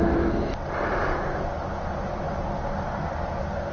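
Steady low rumble of wind buffeting the microphone in open country, with no distinct events.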